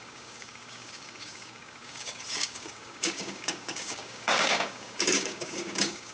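Plastic model-kit sprues being handled and swapped over: an irregular run of light clacks and rustles that starts about one and a half seconds in, with the loudest clatters about halfway through and again near the end.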